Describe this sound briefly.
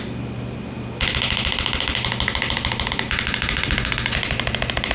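Typing on a Primus75 mechanical keyboard with lubed Holy Boba Franken tactile switches in an aluminum plate and GMK doubleshot ABS keycaps: quick runs of keystrokes with a slight resonance, which the typist puts down to the U4T switch housings not sitting snugly in the plate.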